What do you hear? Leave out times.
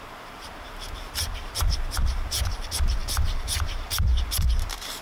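Knife blade and ferro rod scraping the outer bark of a dead silver birch into fine shavings, a quick series of short rasping strokes with dull knocks on the log.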